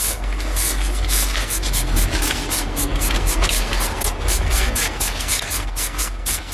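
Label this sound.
spray can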